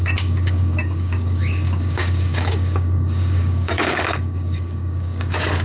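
Metal tools and parts clinking against each other, with scattered sharp clinks and a louder clatter about three and a half seconds in, over a steady low hum.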